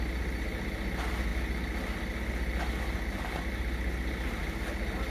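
Concrete mixer truck's diesel engine running steadily with a low rumble while concrete is discharged down its chute.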